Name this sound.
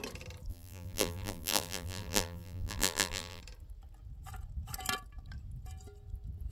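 cooking pot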